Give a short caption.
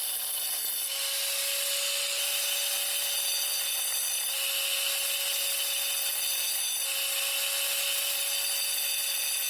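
Angle grinder with a diamond-coated cutting disc running steadily, a whine over a rushing hiss, as it cuts shallow grooves into a tile.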